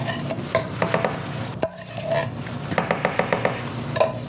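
A utensil scraping out a tin can of pumpkin, with short runs of quick metallic clicks and taps against the can as the pumpkin is scraped into a mixing bowl.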